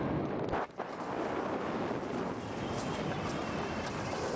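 Bobsled car of a mountain coaster running fast along its steel tubular rails, its wheels giving a steady rumbling rush with faint clicks, briefly dipping about a second in.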